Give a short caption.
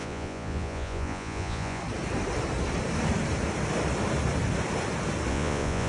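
Water gushing out of a culvert under a concrete slab and churning into a concrete irrigation canal.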